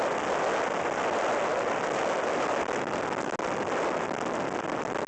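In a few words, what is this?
iceboat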